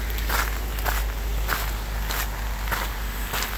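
Footsteps on a gravel trail at an even walking pace, about three steps every two seconds, over a low steady rumble.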